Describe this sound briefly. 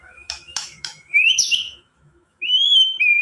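White-rumped shama singing.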